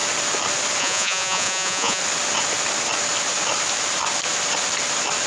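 Close-miked chewing: quiet wet clicks of the mouth and jaw about twice a second as a man chews a mouthful of fried catfish and rice.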